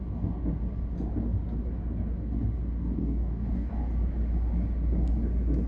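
Tobu 60000 series electric multiple unit running along the line, heard from inside the front car as a steady low rumble with a few faint clicks.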